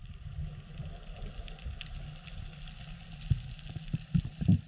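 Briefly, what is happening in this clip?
Underwater sound picked up by a camera on a shallow scuba dive.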